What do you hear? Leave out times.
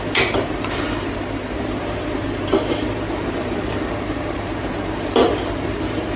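Metal ladle knocking and clinking against a stainless steel pot and serving bowl as curry is scooped out: scattered sharp clinks.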